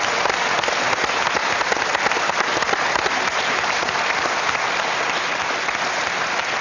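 Studio audience applauding, a dense steady clapping that holds at the same level throughout.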